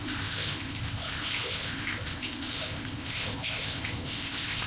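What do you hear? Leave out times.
Garden hose spraying and splashing water over a dog's coat and a wet patio, with a steady low hum underneath throughout.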